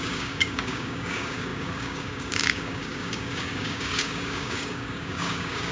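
Light, scattered clicks and scrapes of a thin metal pin and a small strip being handled by hand, over a steady low hum.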